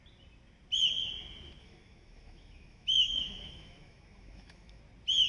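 Three short, shrill whistle blasts about two seconds apart, each fading quickly: a drill whistle sounding signals during rifle reflex-shooting practice.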